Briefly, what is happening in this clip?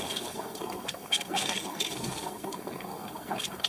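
Hot sulphur spring pools bubbling and gurgling, with many small irregular pops.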